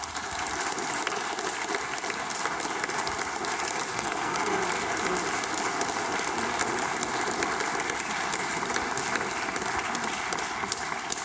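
Audience applause that starts suddenly, builds within about a second and holds steady, tailing off near the end.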